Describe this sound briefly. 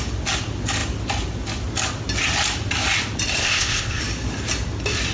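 A spoon stirring and scraping Wheaties cereal through melted chocolate in a stainless steel saucepan.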